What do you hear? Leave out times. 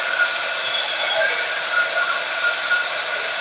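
Handheld embossing heat tool running steadily, a fan hiss with a steady whine on top, blowing hot air over an ink-soaked card that is too wet and is being dried.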